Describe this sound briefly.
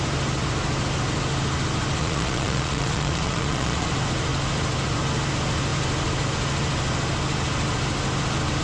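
Helicopter in flight heard from inside the cabin: a steady drone of engine and rotor with a strong low hum.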